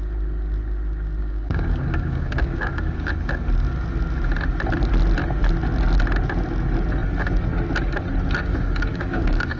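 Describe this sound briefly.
Motorboat engine running steadily under way while towing a tube, with the wake's water rushing behind.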